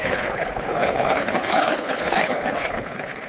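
Skateboard wheels rolling on a paved path, a steady rolling noise that swells a little midway and fades out at the end.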